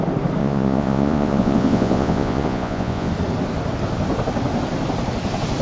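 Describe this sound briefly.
Tandem-rotor Chinook helicopter hovering low over a lake while it draws water up its snorkel hose.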